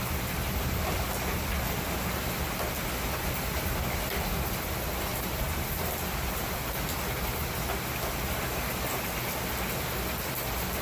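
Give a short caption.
Steady heavy rain falling on concrete paving and a house, with scattered sharp ticks of single drops landing.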